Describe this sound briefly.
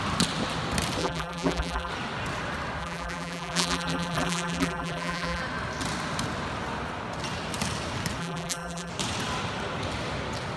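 Volleyballs being struck and bouncing on a hard gym floor.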